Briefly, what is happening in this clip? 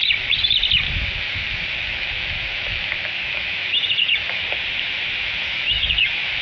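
Bald eagle chirping.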